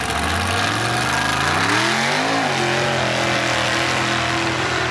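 Mega truck's engine revving hard as it launches into a mud bog run. The pitch climbs for about two seconds, drops suddenly, then holds high and steady while the tyres throw mud.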